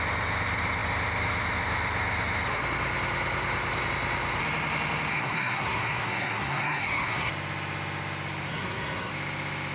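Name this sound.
boat engine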